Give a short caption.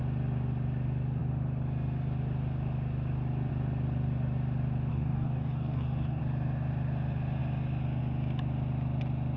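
An engine running steadily at idle, a low even hum.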